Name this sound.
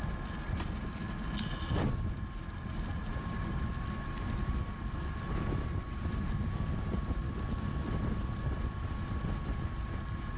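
wind noise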